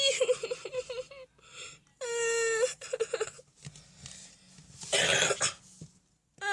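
A high voice acting out crying: long, high wailing cries broken by sobs, with a rougher sobbing burst a little past halfway and a short cry falling in pitch near the end.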